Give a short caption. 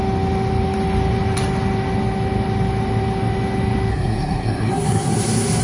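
Steady mechanical hum and hiss of workshop background noise, with a few faint clicks.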